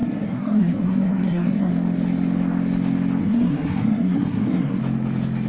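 Yamaha XSR155's single-cylinder engine through a DIY exhaust, running steadily under way. The note eases off briefly and picks back up just before half a second in.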